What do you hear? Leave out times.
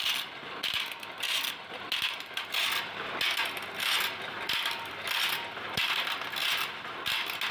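Automatic saw-sharpening machine running.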